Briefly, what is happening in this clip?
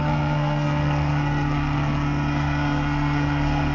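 Motorcycle engine running steadily at cruising revs with only small changes in pitch, heard from an onboard camera along with wind rush.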